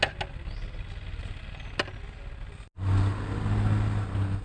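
A few sharp clicks near the start and one about two seconds in, then after a brief break a steady low mechanical hum for about a second and a half.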